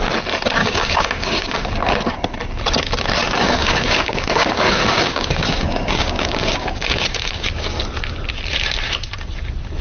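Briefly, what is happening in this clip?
Cardboard packaging insert and its tape being pulled and torn by hand: irregular rustling, crinkling and short rips.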